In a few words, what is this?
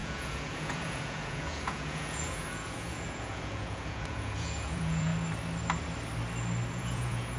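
stereo button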